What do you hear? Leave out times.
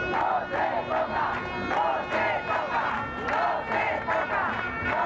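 A crowd of protesters shouting and chanting together, many voices at once.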